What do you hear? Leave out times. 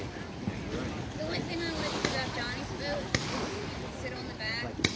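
Wind on the microphone and water noise at the riverbank, with a few sharp, distant fireworks pops.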